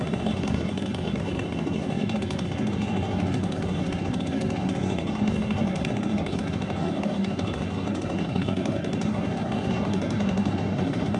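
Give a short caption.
Gas-powered leaf blower's small two-stroke engine running steadily at constant high throttle, a loud unchanging drone with no let-up.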